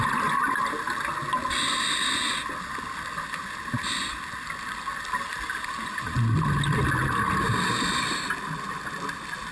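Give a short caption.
A scuba diver breathing through a regulator: about five slow breath cycles, each with a loud stretch of bubbling and hissing with a low wavering tone.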